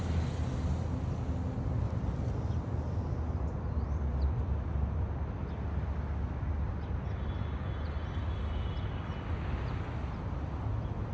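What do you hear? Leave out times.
Steady low background rumble.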